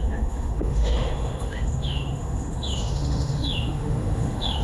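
A bird calling faintly outdoors: about six short, falling chirps, each under a second apart, over a faint low hum.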